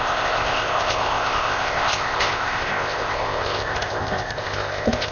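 MTZ-82 tractor's four-cylinder diesel engine running steadily as the tractor pushes through brush and small trees, with a few sharp cracks over the engine.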